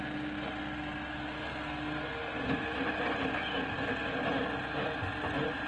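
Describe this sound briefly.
Diesel engines of a working tracked excavator and idling tractors running steadily.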